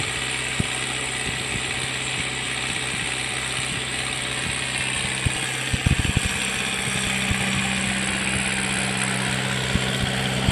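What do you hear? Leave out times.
Massey Ferguson 5455 tractor's diesel engine running steadily while it drives an NC Super 3500 slurry agitator.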